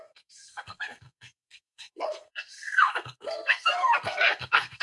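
Small dog whining and yipping in quick, high, rising and falling squeals. They get louder and come thick and fast from about two seconds in. The dog is excited for a treat and is being coaxed to bark on command.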